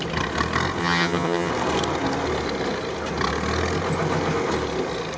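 Jeep Willys engine running and pulling in gear as the open jeep drives over a rough sandy track, with several short knocks and rattles from the bumps. The engine sounds strong at low revs but short of power higher up.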